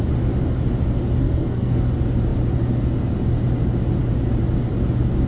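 Room tone: a steady low hum over an even low rumble, with no speech.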